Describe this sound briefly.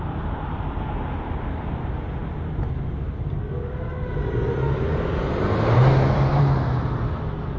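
Street traffic: cars passing on a city street.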